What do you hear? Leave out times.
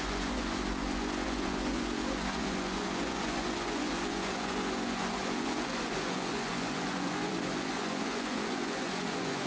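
Piper PA-28-140 Cherokee's four-cylinder Lycoming engine and propeller running steadily on the ground.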